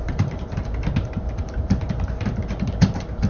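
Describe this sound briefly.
Typing on a computer keyboard: irregular flurries of keystroke clicks, over a faint steady hum.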